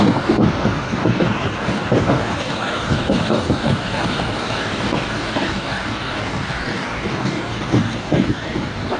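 Water rushing and splashing down a tarpaulin chute as a fish net is emptied, gradually easing, with irregular wet slaps and thumps.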